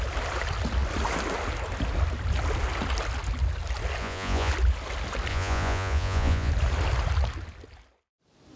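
Boat under way on a river: rushing wind and water noise over a deep rumble, fading out near the end.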